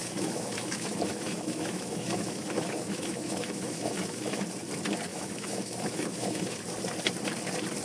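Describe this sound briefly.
Drum-style chicken plucker running, the bird tumbling and slapping against its rubber fingers as its feathers are stripped. A hose nozzle sprays water into the tub, adding a steady rush with many small clicks and spatters.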